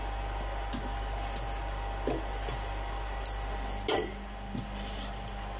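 Light, scattered clicks and knocks of kitchen utensils being handled while frying pancakes, the loudest a knock about four seconds in, over a low steady hum.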